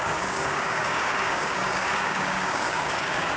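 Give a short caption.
Ice resurfacing machine running as it drives over the rink ice: a steady, even rushing noise.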